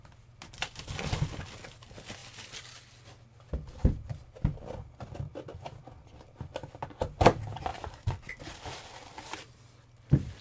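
Plastic shrink-wrap torn off a small cardboard box, then the box handled and opened and tissue paper crinkled around a plastic display cube, with scattered knocks and taps; the sharpest knock comes about two thirds of the way through.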